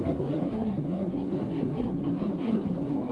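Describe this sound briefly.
Steam locomotive running.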